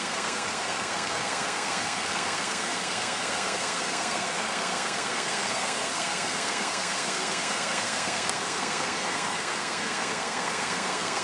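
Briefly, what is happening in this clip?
Steady rushing of a small waterfall pouring over a rock ledge into a shallow, rocky stream.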